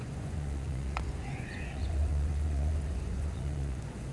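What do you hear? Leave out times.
Steady low hum that swells and dips in loudness, with a few faint clicks.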